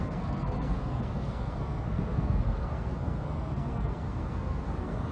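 Steady street ambience of passing road traffic, with a low engine hum that grows steadier near the end.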